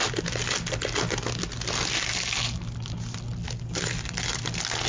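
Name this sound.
foil wrapper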